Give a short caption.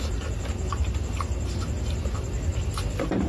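Rain falling steadily in a patter of many small drops, over a low steady hum.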